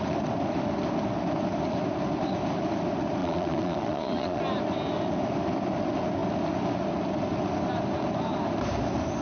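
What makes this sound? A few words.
fireworks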